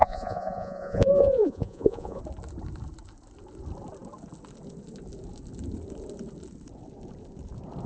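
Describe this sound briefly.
Muffled underwater sound: low churning of water and bubbles against the camera housing.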